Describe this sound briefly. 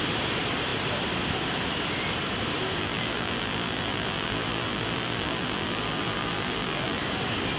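Steady rushing noise of stormy weather outdoors.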